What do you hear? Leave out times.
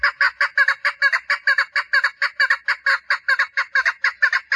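Female chukar partridge calling for a mate.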